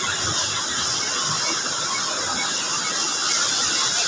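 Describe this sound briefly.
Steady hiss of a flowing river.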